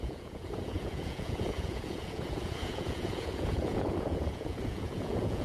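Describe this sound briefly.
Sea waves breaking and washing over rocks, with strong wind buffeting the microphone, loud and rumbling in the low end.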